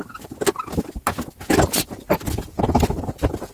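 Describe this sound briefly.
Hand work on a car in a workshop: scattered clicks, taps and knocks of parts and tools being handled.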